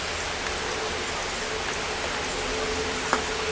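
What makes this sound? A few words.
ambience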